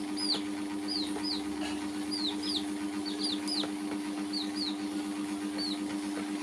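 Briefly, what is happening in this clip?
Baby chicks peeping continuously.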